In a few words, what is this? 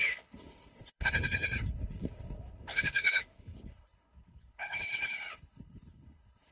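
puppy, goat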